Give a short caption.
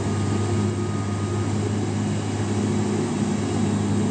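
UD Quester heavy diesel trucks climbing a steep grade under load, one of them carrying steel, their engines running steadily and hard, with a thin high whine above the engine note.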